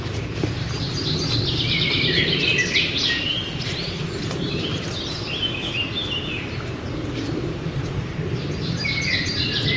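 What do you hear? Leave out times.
A songbird singing two long phrases of quick repeated notes.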